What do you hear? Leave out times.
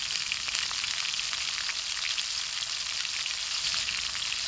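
Fish fillets frying in hot oil in a cast iron pan over a campfire.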